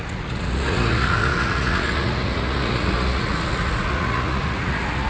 Luzhou, New Taipei City - Crossroads Edge
Crossroads Edge, Traditional temple parading, Traffic Noise, Binaural recordings, Sony PCM D50 + Soundman OKM II